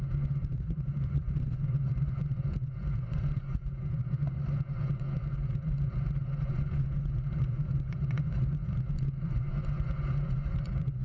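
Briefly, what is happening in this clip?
Wind rushing over a handlebar-mounted camera's microphone, with road rumble from a road bike riding at speed: a loud, steady, deep rumble throughout.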